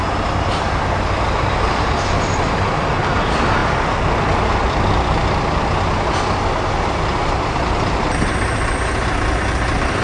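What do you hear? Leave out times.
Heavy truck engine running as a tractor unit hauls a large tank on a low trailer.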